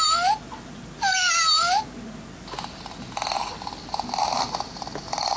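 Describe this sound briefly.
Kitty Surprise plush toy cat's sound unit playing recorded meows, five in all, several of them alike, with a rough purring sound in the gaps between.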